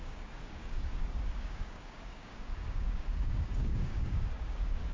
Soundscapes > Nature
Manzanita, 03/2025, windy beach day
A short clip of a windy beach day.
beach, daytime, kids, manzanita, oregon, waves, wind